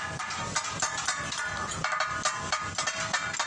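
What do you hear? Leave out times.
Rapid, rhythmic clanging of two flat steel blades striking a large iron griddle (tawa) as the cook chops mutton organs for katakat; the clatter that gives the dish its name.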